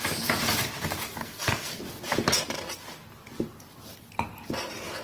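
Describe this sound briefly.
Pen scratching on paper while writing letters, with several small clicks and knocks of things handled on a desk.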